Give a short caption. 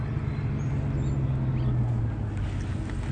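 Baitcasting reel being cranked in a steady retrieve: a low whirring hum that rises and falls slightly with the cranking speed, with a few light clicks.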